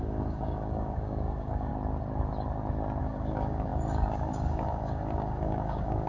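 A single-engine utility plane's engine idling steadily, propeller turning, with a fast even low pulsing.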